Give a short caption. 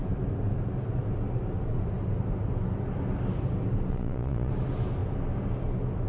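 Steady low road and tyre rumble inside the cabin of a moving car.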